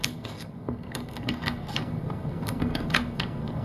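Zen Magnets neodymium spheres clicking in a quick, irregular series as a card is wedged between their rows, splitting a flattened sheet of magnets into straight strips.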